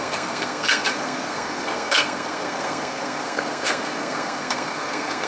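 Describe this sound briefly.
Thin plastic CD cases clicking and clacking as they are handled and opened, a handful of sharp separate clicks.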